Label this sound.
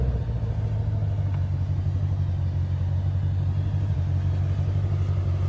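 car exhaust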